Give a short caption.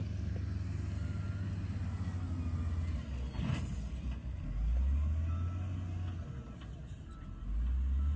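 Heavy diesel earthmoving machinery working: a deep engine drone that swells and eases as the machines push and travel.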